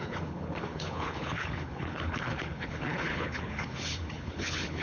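Scattered rustling, shuffling and a few soft clicks and knocks of close handling, with no steady tone, as a thick rubber safety glove is being put on.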